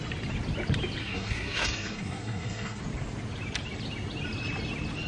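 Outdoor lake ambience: birds chirping over a steady low background hum, with a short swish about one and a half seconds in and a couple of sharp clicks.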